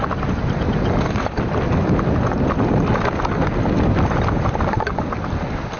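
Mountain bike rolling fast down a rough dirt trail: tyres on dirt and the bike rattling with many small knocks over the bumps, and wind buffeting the microphone.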